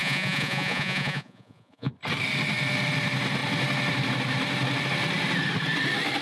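Cordless drill driving a hole saw through the van's exterior cassette-toilet access door, cutting a hole for a vent hose. It runs steadily, stops about one and a half seconds in, gives a brief blip, then runs again and cuts off sharply at the end.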